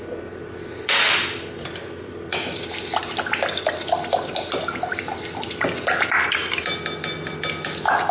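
A thin utensil stirring a wet yogurt, milk and yeast mixture in a glass bowl: a quick, uneven run of small clicks and taps against the glass begins about two and a half seconds in, with the bowl ringing briefly around six and a half seconds in. A short burst of noise comes about one and a half seconds in.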